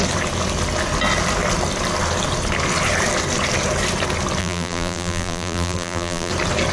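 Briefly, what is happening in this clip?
Beef and potato curry simmering in a pot: a faint, steady bubbling and sizzling, with a few light ticks.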